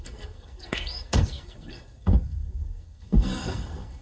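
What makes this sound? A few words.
thumps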